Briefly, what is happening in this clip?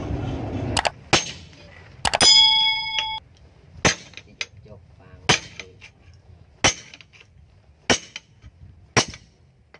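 Hand hammer striking a steel spade blade held in tongs on a steel post anvil.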